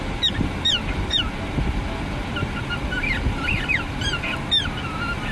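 Cockatiel calling: a quick series of short chirps that sweep down in pitch, about two a second, followed by a looser run of warbling chirps and whistles.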